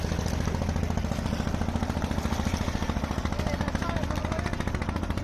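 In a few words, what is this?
boat engine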